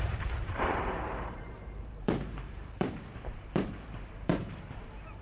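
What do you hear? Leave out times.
A 10-gō (about 30 cm) aerial firework shell is fired from its mortar with one deep thump.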